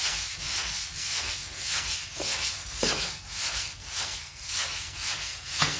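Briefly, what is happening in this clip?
Hand block sanding of high-build primer on a car trunk lid with 400-grit paper on a sanding block: a rhythmic hiss of quick back-and-forth strokes, cutting through the guide coat to level the primer.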